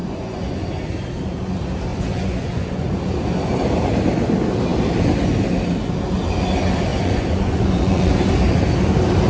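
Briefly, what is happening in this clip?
Freight train of autorack cars rolling past close by.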